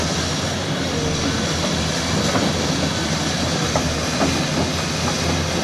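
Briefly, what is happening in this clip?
Caterpillar 325C and 325D hydraulic excavators working frozen topsoil: a steady, deep diesel engine drone, with a few sharp knocks as the bucket digs.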